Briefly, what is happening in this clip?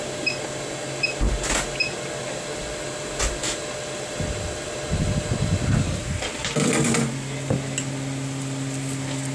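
Hot air rework gun blowing a steady stream of air to preheat a phone's display module.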